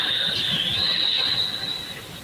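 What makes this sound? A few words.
breathing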